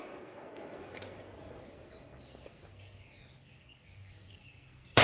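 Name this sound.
pistol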